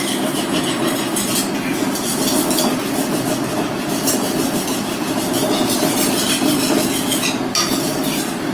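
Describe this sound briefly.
Steel blade of a hand-forged Japanese kitchen knife being stroked back and forth on a water-soaked whetstone: a continuous wet, gritty scraping as the edge is honed.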